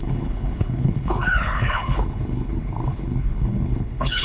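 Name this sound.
kitten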